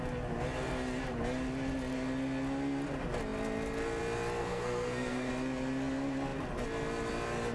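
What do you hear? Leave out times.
Peugeot 106 A5 rally car's engine heard from inside the cabin at stage pace.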